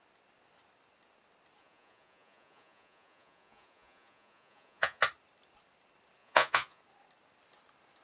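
Two quick double clicks, sharp and loud, about a second and a half apart, over otherwise quiet room tone.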